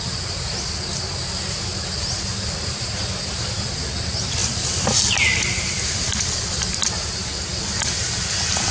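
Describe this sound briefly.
Outdoor forest ambience: a steady low wind rumble on the microphone and a steady high-pitched drone.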